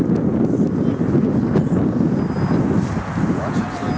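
Wind buffeting the camera microphone: a loud, steady, low rumble.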